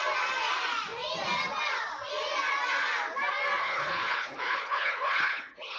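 A class of young children shouting a chant together in unison, in about five loud phrases with short breaks between them.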